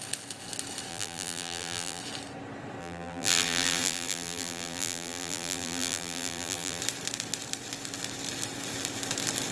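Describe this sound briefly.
Shielded metal arc (stick) welding arc from a 1/8-inch 7018 electrode at 119 amps, DCEP, laying a cover pass on steel pipe: a steady crackling sizzle.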